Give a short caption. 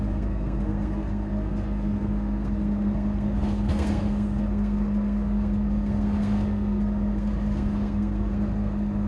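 Dennis Dart single-decker bus engine and drivetrain heard from inside the passenger saloon on the move.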